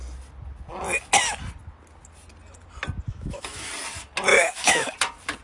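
A man coughing and clearing his throat in two short bouts, gagging at the stench of opened surströmming (fermented herring), with a dull knock in between.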